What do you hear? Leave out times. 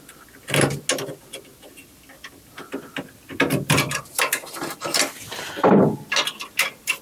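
Scattered clicks, taps and metal knocks of hand tools and furnace parts being handled.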